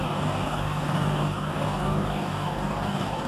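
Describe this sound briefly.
Massey Ferguson MF235 tractor engine running steadily, driving a JF Silo Master forage bagger, with the bagger's machinery adding a broad mechanical din.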